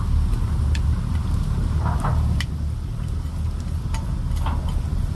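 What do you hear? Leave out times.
Wood fire crackling, with irregular sharp pops and snaps, over a steady low rumble of wind on the microphone.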